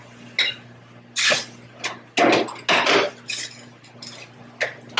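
Kitchen clatter: dishes, containers and utensils being handled and set down, a string of short knocks and clinks, over a low steady hum.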